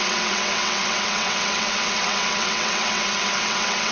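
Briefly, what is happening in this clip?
Steady hiss with a constant low hum and a few faint steady whines, unchanging throughout.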